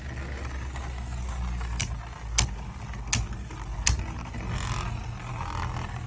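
Two Beyblade spinning tops whirring on a plastic surface, with four sharp clacks between about one and a half and four seconds in as they strike each other. A steady low hum runs underneath.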